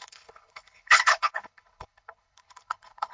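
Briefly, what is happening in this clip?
Small clicks and scrapes of a small Torx screwdriver turning screws out of the plastic back housing of a Dolce Gusto coffee machine, with the loose screws and plastic case being handled.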